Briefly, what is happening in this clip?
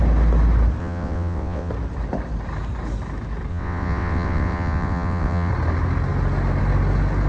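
Scania vacuum tanker truck's diesel engine running as the truck drives slowly.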